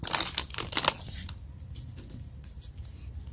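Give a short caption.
Foil wrapper of a Donruss football card pack crinkling and tearing as it is pulled open and the cards are slid out.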